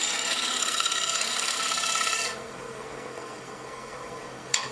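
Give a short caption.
A bowl gouge cuts into a monkeypod bowl blank spinning on a wood lathe: a rough, steady scraping over the lathe's motor hum.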